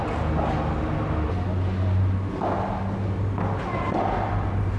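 Tennis rally on an indoor court: a ball is struck by rackets and bounces, sharp hits at the start, about two and a half seconds in and around four seconds in, each ringing briefly in the large hall.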